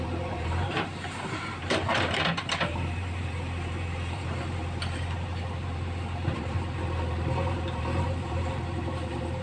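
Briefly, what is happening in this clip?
JCB 3DX backhoe loader's diesel engine running steadily as the backhoe digs.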